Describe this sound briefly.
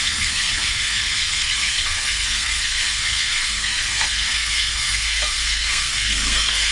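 LEGO Power Functions motors driving pneumatic pumps.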